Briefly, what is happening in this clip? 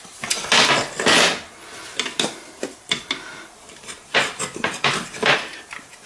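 A refrigerator ice maker's plastic housing and parts being handled and worked with a screwdriver, giving irregular clicks, knocks and light clatter.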